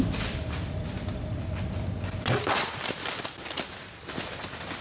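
Compound bow shot: one sharp crack of the bow going off and the arrow striking, about two and a half seconds in, followed by about a second of crackling and rustling through dry leaves and brush as the hit doe bolts.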